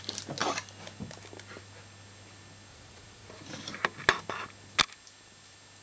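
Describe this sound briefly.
Rustling handling noise and three sharp clicks, the last the loudest, as the radial arm saw's parts are handled, over a low steady hum.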